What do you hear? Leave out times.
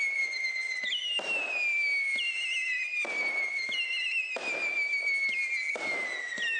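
A 500-gram, 36-shot fireworks repeater cake firing shot after shot.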